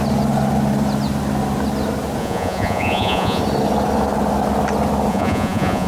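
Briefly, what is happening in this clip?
A steady low engine-like hum runs throughout.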